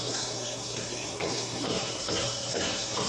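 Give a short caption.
Spicy rolled tortilla chips and tortilla chips crunching and rattling in bowls as two children eat them face-down without hands: irregular small crunches and clicks.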